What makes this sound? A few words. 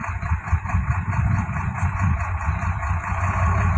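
truck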